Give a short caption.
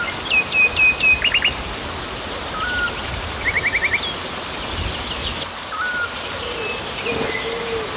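Rainforest birds chirping and trilling over a steady rush of falling water.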